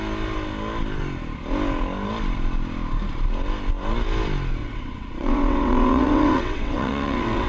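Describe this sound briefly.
Dirt bike engine under way, its revs rising and falling again and again as the throttle is worked, with some clattering.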